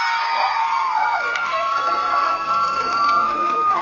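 Many young voices screaming and cheering together in long, high-pitched held cries, several overlapping with gliding pitches, which break off together just before the end.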